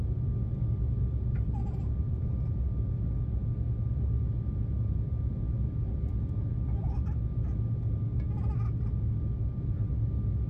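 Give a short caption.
Steady cabin noise of an Embraer 175 jet in descent: a loud, even low rumble of engines and airflow, with a thin steady whine over it.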